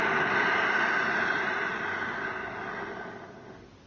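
One long, slow breath, close to a headset microphone: a steady airy hiss that fades gradually and stops shortly before the end, as the breath is held in kumbhaka (breath retention).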